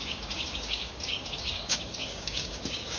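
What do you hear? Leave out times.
Small birds chirping over and over.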